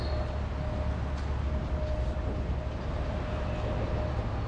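Steady low rumble of road traffic on the bridge overhead, with a faint steady hum above it.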